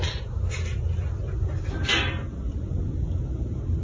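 Low, steady hum of air moving through an office HVAC system's ceiling supply diffusers, with a brief rustle about two seconds in.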